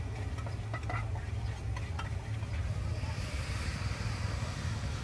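A metal utensil clicks and scrapes in a frying pan of hot oil. About three seconds in, a loud sizzle rises as ingredients go into the hot oil. A steady low rumble runs underneath.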